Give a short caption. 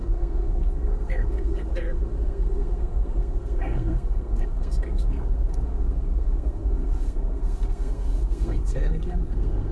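Inside a moving Amtrak Empire Builder passenger car: the train's steady running rumble with a constant hum and frequent small clicks and knocks from the car, and indistinct voices in the background.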